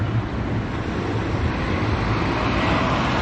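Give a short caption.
Metrovagonmash metro train rolling along an elevated viaduct.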